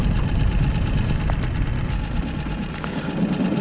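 Small outboard motor running steadily, pushing an aluminum fishing boat across the lake; its sound drops off somewhat in the last second or so.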